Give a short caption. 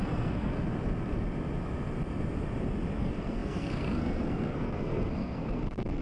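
Steady low rumble of wind and road noise from a vehicle driving along a paved road.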